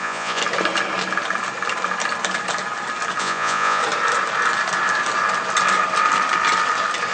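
Model railway train running on its track: the locomotive's small electric motor gives a steady whine while the wagon wheels click and rattle over the rail joints.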